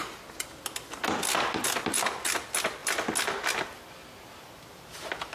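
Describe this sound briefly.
A ratchet wrench clicking in short strokes with metal clinks as a small bolt is tightened by hand.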